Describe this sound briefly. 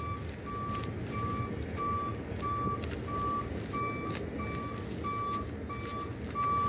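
Puppies yipping and whining as they play and tug at a woven plastic sack.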